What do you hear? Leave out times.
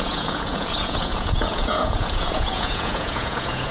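Thick moong dal with fish heads simmering in an aluminium pan, popping and bubbling in small irregular plops.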